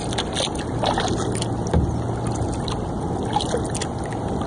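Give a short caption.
Kayak paddling on calm water: a steady swish and dribble of water from the paddle strokes, broken by four sharp knocks.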